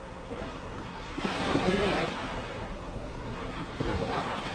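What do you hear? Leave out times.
Sea waves washing onto the beach.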